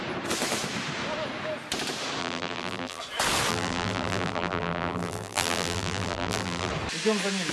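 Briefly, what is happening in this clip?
Gunfire in a street battle: many sharp shots over a continuous din of firing.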